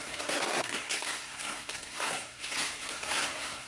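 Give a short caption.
Plastic bubble wrap crinkling and rustling as it is pulled off by hand, with irregular crackles.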